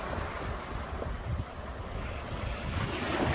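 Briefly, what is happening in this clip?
Sea waves breaking and washing up a pebble beach, four louder surges between a steady wash of surf, with wind rumbling on the microphone throughout.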